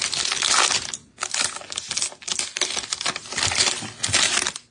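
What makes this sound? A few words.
card pack wrapper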